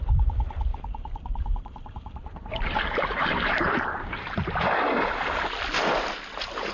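Water splashing in several bursts from about three seconds in, as a bamboo polo fish trap is plunged down through shallow muddy water.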